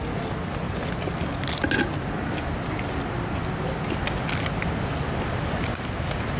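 Scattered light clicks and clinks of spoons against bowls and plates as people eat, over a steady background hiss.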